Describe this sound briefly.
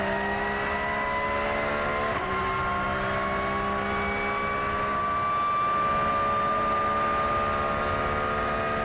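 Porsche 911 GT3 R's flat-six racing engine heard from inside the cockpit at racing speed, its pitch rising and falling with throttle and gear changes.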